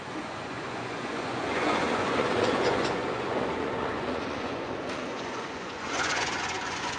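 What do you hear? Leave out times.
Diesel locomotive running light during shunting, passing at close range.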